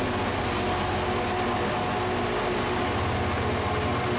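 Class 66 diesel locomotive's EMD two-stroke V12 engine running as it hauls a freight train past at close range: a loud, steady engine drone with a fast low throb.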